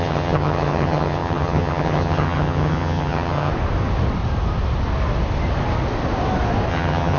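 Steady wind rumbling on the microphone, with surf washing behind it and faint voices in the distance.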